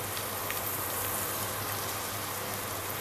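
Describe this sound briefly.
Chopped onion, celery and garlic sizzling gently in olive oil over low-medium heat in a stainless steel pot.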